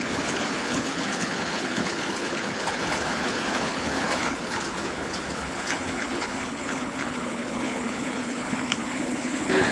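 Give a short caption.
OO gauge model trains running on track: a steady mechanical whirr with a rapid rattle and click of wheels over rail joints.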